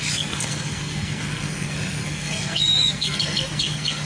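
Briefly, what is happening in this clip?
Steady low hum of a car waiting at idle.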